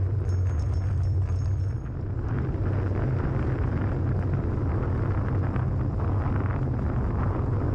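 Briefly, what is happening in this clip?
Wind buffeting a camera microphone moving fast downhill, a steady heavy rumble, over the hiss of wheels rolling on asphalt.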